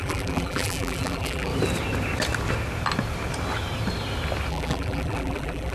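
Footsteps of a man walking over the ground: a few scattered, faint crunches and clicks over a quiet outdoor background.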